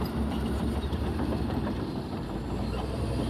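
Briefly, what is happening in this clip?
Heavy earthmoving machinery's diesel engine running continuously, its pitch wavering a little as the revs change.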